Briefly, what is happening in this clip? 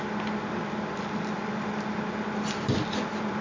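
Plastic zip tie being fastened around a bundle of power-supply wires: a couple of sharp clicks as it is handled.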